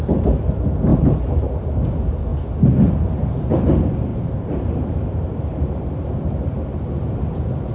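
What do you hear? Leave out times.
Running noise of a passenger train heard from inside the coach.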